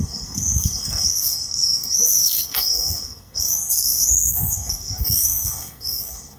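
Small songbirds chirping in short, repeated high-pitched phrases, over a faint low rumble.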